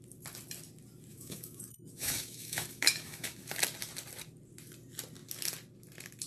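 Handling noise of packaging and plastic bottles: a series of short crinkles, rustles and taps as cleaning products are picked up and set together, loudest about one and a half seconds in.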